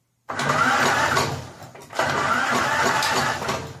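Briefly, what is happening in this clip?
Snapper walk-behind mower's electric starter cranking the engine with the spark plug wire off, so the engine turns over without firing. Three bursts of cranking, each whirring up as it starts, with a quick even pulsing beneath. The starter has just been oiled because it is suspected of staying engaged.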